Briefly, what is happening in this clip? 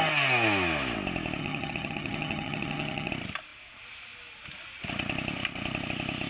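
Small two-stroke Tanaka brush-cutter engine pull-started, climbing to a high, steady rev.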